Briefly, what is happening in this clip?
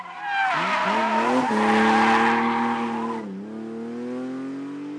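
Rally cars passing at speed, three in turn, each engine revving hard with its pitch climbing, dropping at gear changes and climbing again.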